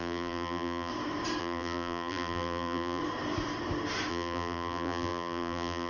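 Steady restaurant room noise: a continuous machine hum and rumble with a few steady tones, and a few faint light clicks.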